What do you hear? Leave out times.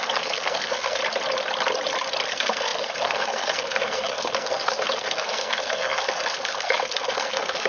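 Small pump-fed garden fountain running: water pouring steadily over the lip of a bowl and splashing into the basin below.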